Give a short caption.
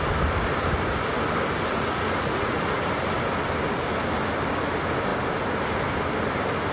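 Heavy downpour: a loud, steady hiss of rain falling on roofs, trees and pavement, with water spilling off a roof edge.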